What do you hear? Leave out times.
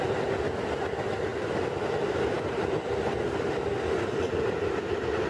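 Siemens R160B subway train approaching and running past on the express track.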